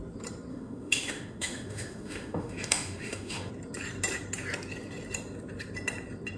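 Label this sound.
kitchen container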